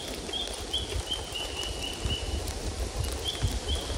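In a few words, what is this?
animal call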